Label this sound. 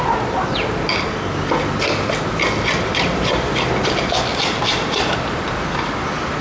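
screwdriver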